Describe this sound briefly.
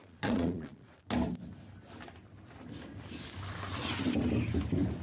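Indistinct, muttered speech with scattered rustling and handling noise.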